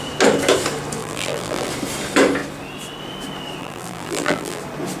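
Hollow plastic knocks and clatters from a child's ride-on toy motorbike being handled: three sharp ones in the first half and two softer ones near the end. A steady low hum runs underneath, and a faint high thin tone sounds briefly twice.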